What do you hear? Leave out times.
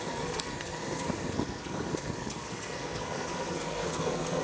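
Diesel engine of an NSWGR 48 class Alco diesel-electric locomotive idling, with a steady, fast, even throb.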